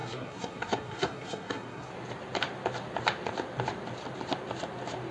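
A tarot deck being shuffled by hand: a faint, irregular patter of soft card clicks and flicks.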